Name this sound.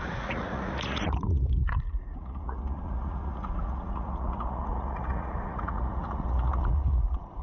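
water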